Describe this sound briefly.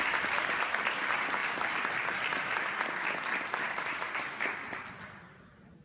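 Audience applauding.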